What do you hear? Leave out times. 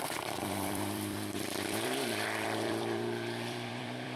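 Two rally cars at speed on a gravel stage, one after the other: a Mitsubishi Lancer Evolution.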